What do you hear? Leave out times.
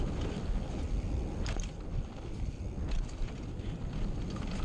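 Mountain bike riding fast downhill on a dry dirt trail: a steady low rumble of tyres over the ground, broken by scattered sharp clacks and rattles from the bike over bumps.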